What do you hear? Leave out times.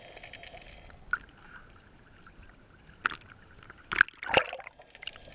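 Sea water heard through an action camera's underwater housing: a steady underwater hum broken by short gurgling, sloshing bursts.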